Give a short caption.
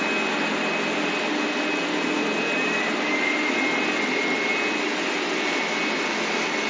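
Machinery of a PVC cable extrusion line running: a steady mechanical hum and hiss with a few constant tones.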